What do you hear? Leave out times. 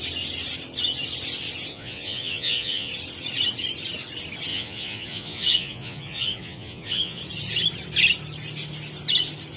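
A flock of caged budgerigars chattering and chirping, many short calls overlapping without a break.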